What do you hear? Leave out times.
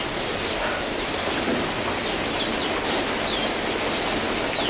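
Soft eating sounds: chewing, with fingers mixing rice and mutton curry and a few soft smacks, three of them standing out. Small birds chirp now and then in the background over a steady hiss.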